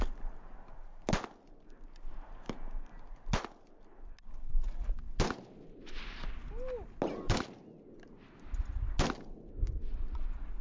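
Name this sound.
rifle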